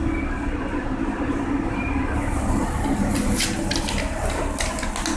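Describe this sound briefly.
A steady low mechanical rumble.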